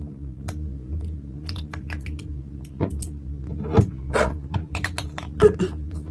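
Small plastic clicks and taps of skincare packaging being handled and opened by hand: a jar turned in the fingers, then a tube's cap and seal picked at. A few louder clicks come about three, four and five and a half seconds in, over a faint steady hum.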